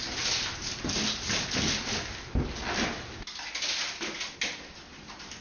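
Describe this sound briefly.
Hands working an electric floor-heating mat onto a plywood subfloor: the mat's mesh and tape strips rustle, crinkle and scrape in quick irregular strokes as it is peeled and pressed down.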